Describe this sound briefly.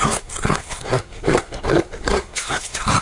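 Close-miked crunching and chewing of a frozen purple ice bar: a steady run of crisp bites and crunches, one after another.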